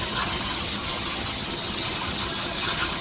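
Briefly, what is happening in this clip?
Pressure-washer jet spraying water against a car's underbody, a steady hiss.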